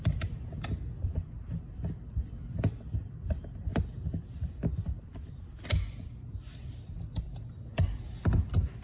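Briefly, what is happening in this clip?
Steel flat-blade screwdriver clicking and scraping in the stripped centre screw of a Honda GX120 recoil starter as the screw is worked loose, with irregular sharp metallic clicks and taps.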